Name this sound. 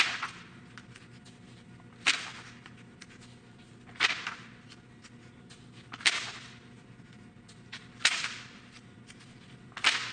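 page turning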